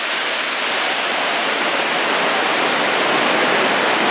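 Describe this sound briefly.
Marmore Falls pouring: a loud, steady rush of falling water and white water.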